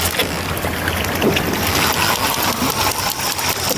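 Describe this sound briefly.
Fishing boat ambience: a steady low hum under a haze of water noise, with scattered light clicks, while an angler fights a hooked barracuda on rod and reel.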